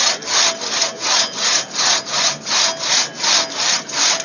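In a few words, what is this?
crosscut saw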